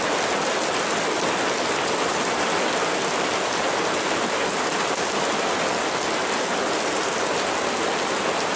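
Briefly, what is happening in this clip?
Steady rain falling, an even hiss with scattered individual drop hits.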